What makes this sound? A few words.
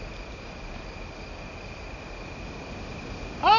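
wolf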